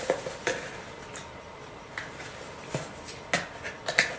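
Sparse light clicks and taps, about eight over a few seconds, from small items being handled by hand, as a paper towel is readied with rubbing alcohol.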